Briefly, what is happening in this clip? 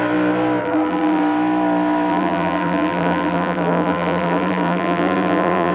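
Modified pulling truck's engine at full throttle.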